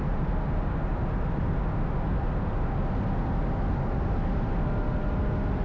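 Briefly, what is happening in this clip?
Ferrari GTC4Lusso cars with Capristo exhausts cruising at speed.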